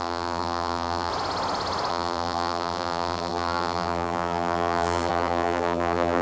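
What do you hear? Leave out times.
Outdoor ambience.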